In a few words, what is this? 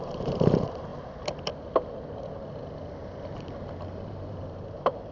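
bicycle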